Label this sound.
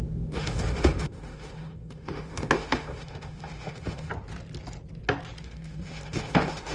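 paper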